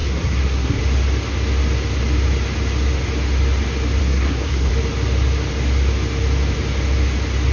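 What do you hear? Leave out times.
Distant tiltrotor aircraft.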